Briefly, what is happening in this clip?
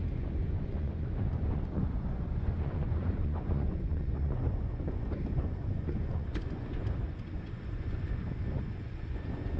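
Steady wind rush buffeting the microphone of a handlebar-mounted camera on a bicycle riding along a paved road.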